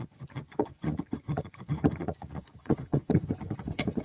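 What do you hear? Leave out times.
Turned oak table legs being twisted and pushed into the sockets of a metal table frame: a dense, irregular run of wooden knocks, clunks and scraping.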